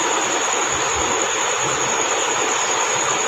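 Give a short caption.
Steady low background hiss with a constant thin, high-pitched whine running through it, with no distinct strokes or events.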